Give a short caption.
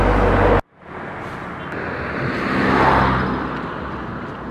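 Road traffic with a steady engine hum, broken by two abrupt cuts.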